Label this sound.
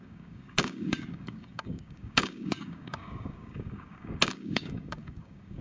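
rifle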